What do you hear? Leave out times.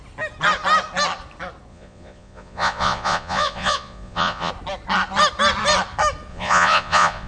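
A flock of domestic geese honking, many birds calling at once in loud bouts separated by short lulls.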